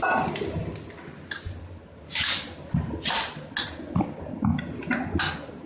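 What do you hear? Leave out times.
A spatula scraping and knocking against a wok while stir-frying sliced mushrooms and onion: about a dozen short, irregular strokes, a few of them longer scrapes.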